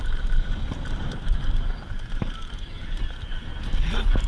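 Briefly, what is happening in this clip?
Mountain bike rolling fast down a sandy dirt trail: steady tyre and wind noise with a few sharp rattling knocks from the bike.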